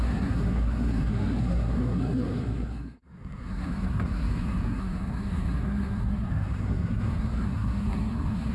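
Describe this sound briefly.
Jodel D195 light aircraft's engine idling while it sits on the ground, a steady low drone.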